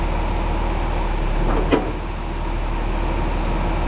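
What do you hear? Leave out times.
John Deere 4640 tractor's six-cylinder diesel engine idling steadily, with a few sharp metallic clicks as the planter's hydraulic hose couplers are handled.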